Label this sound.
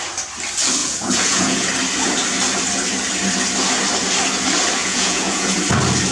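running water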